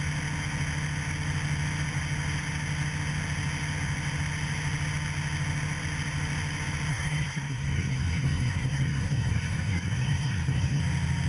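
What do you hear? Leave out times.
Light aircraft engine and propeller running steadily under power during the takeoff roll and climb-out.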